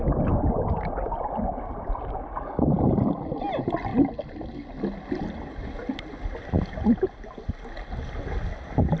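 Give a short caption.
Water heard through a camera held under water: muffled churning and gurgling with bubbles, broken by many small clicks and knocks as swimmers dive to the bottom.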